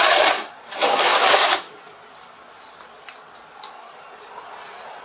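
Hand ratchet with a 10 mm Allen socket clicking in two quick runs, about half a second in and again just after, as the drain plug of a ZF6HP26 automatic transmission's oil pan is undone. A few light clicks follow.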